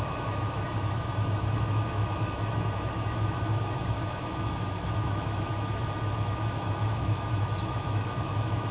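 Steady hiss and low rumble of a gas hob burner heating an enamel mug of liquid that is bubbling and foaming, with two faint ticks.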